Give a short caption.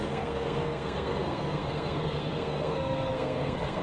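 Volvo B10L bus's rear-mounted Volvo DH10A 9.6-litre six-cylinder turbo diesel and ZF automatic drivetrain running under way, heard from inside the cabin: a loud, steady drone with a whine whose pitch rises and falls a little.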